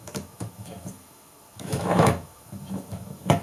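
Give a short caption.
Plastic K'nex parts being handled and fitted together: scattered sharp clicks and short scraping rustles as a long flexible rod is slid through the connectors, with light knocks on a wooden tabletop.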